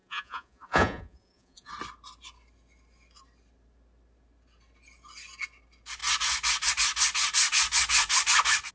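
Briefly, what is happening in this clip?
Hand-work sounds on a carbon-fibre part: a cloth rubbing.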